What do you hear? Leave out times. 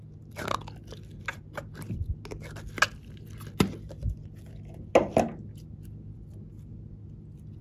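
Clear glitter slime being stretched and squeezed by hand, giving irregular sharp pops and crackles over a faint steady hum.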